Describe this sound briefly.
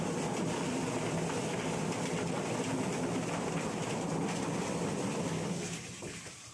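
Drum-type chicken plucker running with scalded broilers tumbling inside against its rubber plucking fingers: a steady motor hum with rattling and clatter, while water is poured into the drum.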